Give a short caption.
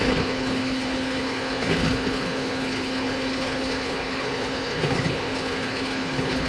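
Hand-held electric mixer beating butter and icing sugar for cream cheese frosting.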